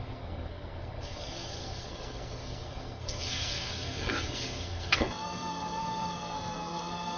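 Hot oil with turmeric sizzling in an iron frying pan. The hiss grows louder about three seconds in as peeled boiled eggs are dropped into the oil, with a couple of light knocks as they land and are pushed about with a wooden spatula.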